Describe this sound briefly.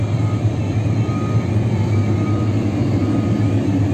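Liugong 4180D motor grader's diesel engine running steadily under load as its blade pushes a heap of loose dirt, with the soil scraping and tumbling.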